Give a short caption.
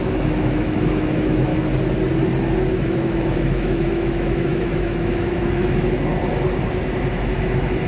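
The four PS-90A turbofan engines of an Ilyushin Il-76TD-90VD running at taxi power.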